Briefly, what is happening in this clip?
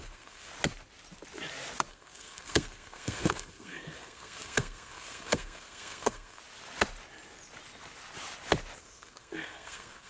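A hatchet chopping chaga fungus off a birch trunk.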